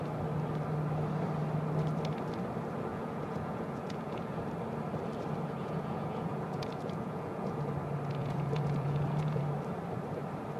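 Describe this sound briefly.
A car being driven: a steady hum of engine and road noise.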